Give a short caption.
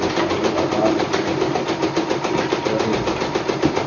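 CNY E960 computerized embroidery machine stitching at a steady fast pace, its needle bar and hoop drive running as one even mechanical hum.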